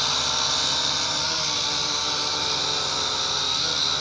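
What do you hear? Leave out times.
Huanqi HQ H899 quadcopter's four motors and propellers whining steadily while it hovers and drifts close by, a high-pitched buzz with several tones that shift a little.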